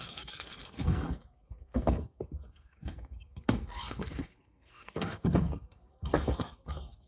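Freestyle kick scooter riding on rough asphalt close by: a run of short rolls of the wheels with knocks and scrapes, about nine in all, some separated by quiet gaps.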